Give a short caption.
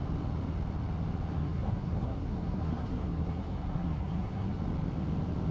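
Harley-Davidson Sport Glide's V-twin engine running steadily at cruising speed, heard from on the moving bike.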